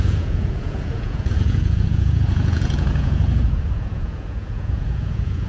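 Road traffic passing on a city street, a motor vehicle's engine the loudest part, easing a little about three and a half seconds in.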